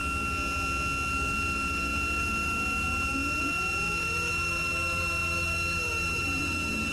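Electric hydraulic pump of a motorhome's stabiliser-leg system running steadily, a constant whine over a low hum, as the legs extend and take the vehicle's weight. A small click comes near the end.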